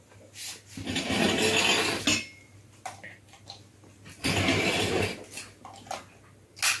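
Kitchen vessels being handled: two longer rushing, scraping noises and a few light clinks and knocks, the sharpest near the end.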